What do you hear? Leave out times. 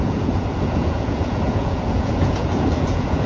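Tobu Urban Park Line express train running at speed, heard from inside the front car.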